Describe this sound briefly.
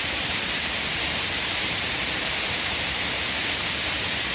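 Steady, even rush of falling water from a waterfall, unchanging throughout.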